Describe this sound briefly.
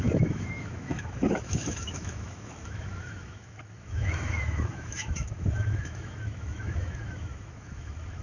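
Truck driving slowly with a steady low engine rumble and some faint squeals.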